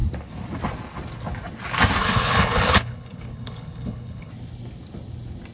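Ring yeast doughnuts deep-frying in a shallow pan of oil, a faint steady bubbling hiss. About one and a half seconds in, a louder hiss lasts about a second and ends in a sharp click, as the squares of cooking sheet are lifted out of the hot oil.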